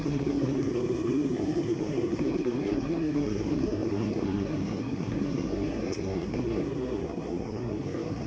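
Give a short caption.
RER MI79 electric train pulling out of a station and accelerating away.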